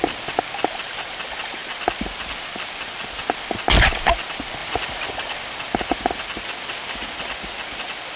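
Irregular light knocks and clicks from a kayak paddle being stroked and tapping against the boat, with one louder thump about four seconds in.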